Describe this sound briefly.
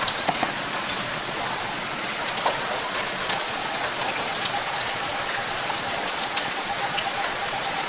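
Steady rain falling: an even hiss with many scattered drops ticking sharply on nearby surfaces.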